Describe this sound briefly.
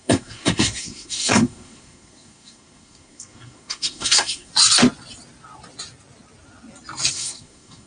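Handling noises from a studio easel head: plastic clamps and aluminium telescoping arms knocking and clicking as a painting board is lifted off and the arms are handled.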